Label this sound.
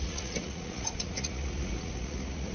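leaf spring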